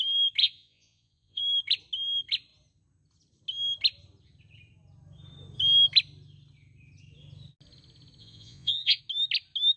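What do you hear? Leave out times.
A caged tailorbird calling with loud, high, clipped chirps.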